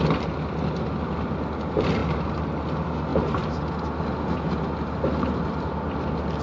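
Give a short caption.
Chevrolet Silverado pickup with Flowmaster 50 Series exhaust, heard from inside the cab, cruising at low engine speed with a steady drone and road noise.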